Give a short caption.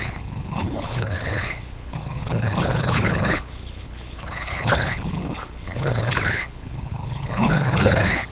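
Bulldogs growling in repeated bursts while playing tug-of-war over a duct-tape-covered nerf football gripped in their mouths.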